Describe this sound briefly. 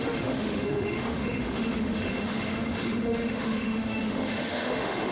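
Double-stack intermodal well cars rolling past close by: a loud, steady rumble of steel wheels on rail, with irregular clicks from the wheels and a thin, steady high-pitched whine underneath.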